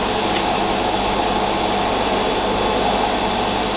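Steady room tone: an even low hiss with a faint hum underneath, no distinct events.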